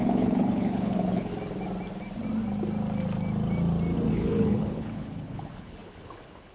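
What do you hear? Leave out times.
African elephants calling.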